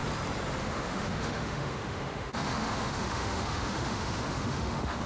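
Heavy truck's diesel engine running as it pulls away, over steady road noise. The sound breaks off for an instant about two and a half seconds in and picks up again.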